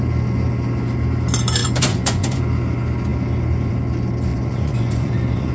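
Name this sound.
coin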